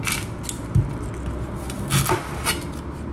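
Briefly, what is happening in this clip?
Kitchen knife cutting and trimming brown onions on a plastic cutting board.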